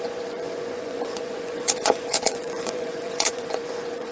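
Sharp clicks and taps of a clear acrylic stamp block being handled and pressed down onto card: a quick cluster about two seconds in, then one louder click about a second later.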